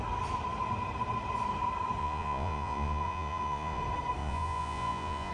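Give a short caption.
MARTA rapid-transit train moving along the platform: a low rumble with a steady high-pitched whine.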